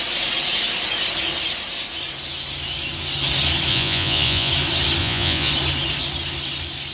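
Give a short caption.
A flock of budgerigars chattering and warbling together, a dense continuous twittering.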